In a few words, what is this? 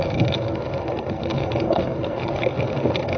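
ambient noise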